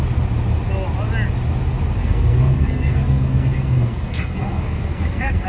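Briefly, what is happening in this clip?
Steady low hum of an idling emergency-vehicle engine.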